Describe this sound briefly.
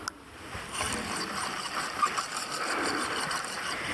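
A sharp click.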